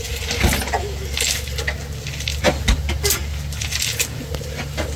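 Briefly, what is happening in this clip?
Scattered light knocks and taps at irregular moments, a few close together, over a steady low hum.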